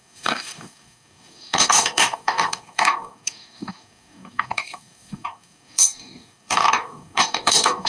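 Steel spanners clicking and clinking against the axle and small cover bolts of an e-bike hub motor as the bolts are undone, in scattered groups of clicks, some with a short metallic ring.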